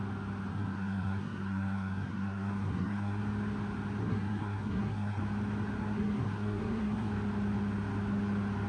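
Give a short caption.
CAT D6R XL crawler bulldozer's diesel engine running steadily as the dozer pushes dirt with its blade.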